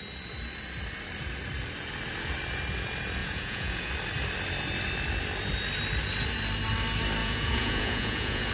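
Simulated turbine start-up sound from the sound module of a 12S electric Vario Lama scale RC helicopter on T-Rex 700 mechanics, a whine rising slowly in pitch as the main rotor spools up.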